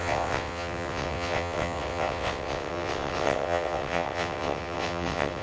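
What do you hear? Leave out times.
Passenger train coaches rolling past, their wheels clicking steadily over the rail joints in a continuous clickety-clack.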